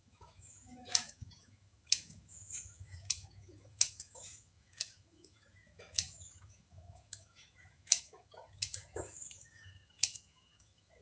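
Small scissors snipping into a folded strip of paper: faint, sharp, separate clicks, roughly one a second at an uneven pace.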